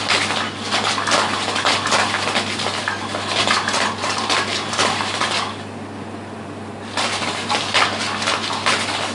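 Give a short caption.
Battery-powered Cat's Meow toy running, its motor turning the mouse-tail wand round under the nylon cover with a dense, irregular rattling clatter.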